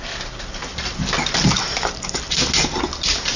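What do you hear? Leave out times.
A corgi jumping and scrabbling on a tiled floor as it snaps up a piece of chicken, making scattered sharp clicks of claws and jaws.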